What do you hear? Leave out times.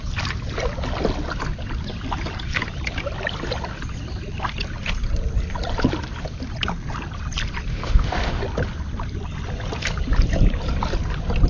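Kayak being paddled across calm water: small splashes and drips from the paddle and water lapping at the hull.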